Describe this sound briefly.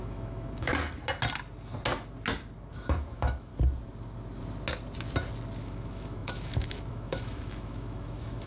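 Kitchen utensils clicking and knocking: a spatula and knife on a wooden cutting board and a rice paddle in a stainless steel pot, as irregular sharp knocks that cluster in two runs, with a steady low hum beneath.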